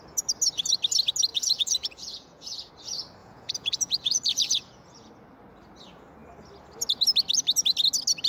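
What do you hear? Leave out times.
European goldfinch singing.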